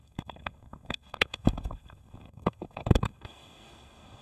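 Scattered sharp clicks and knocks from handling an RV bed's lift platform and its gas struts while the struts are being fitted, with a heavier knock about three seconds in.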